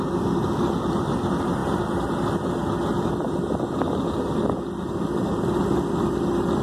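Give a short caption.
Interurban bus cabin at road speed: the engine's steady drone and continuous road and tyre noise.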